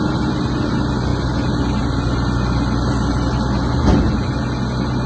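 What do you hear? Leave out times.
Heavy diesel engine of an earth-moving machine (bulldozer or dump truck) running steadily.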